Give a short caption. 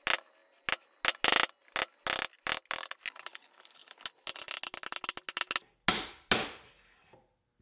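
Wooden mallet striking a chisel to chop out dovetail waste in Douglas fir.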